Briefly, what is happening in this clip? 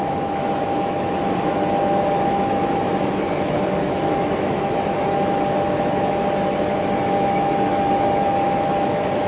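Aluminium holding furnace's firing system running.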